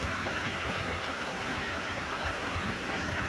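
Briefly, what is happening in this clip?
Shallow rocky creek flowing over stones: a steady, even rush of running water.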